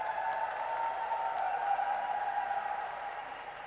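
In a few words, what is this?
applause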